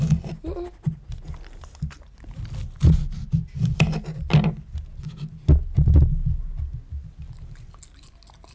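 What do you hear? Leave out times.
A knife slicing through a fresh cucumber onto a wooden cutting board, picked up close.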